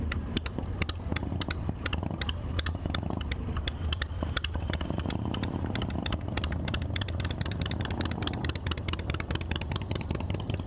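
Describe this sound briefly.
Harley-Davidson V-twin motorcycle engine idling with a rapid, even exhaust pulse.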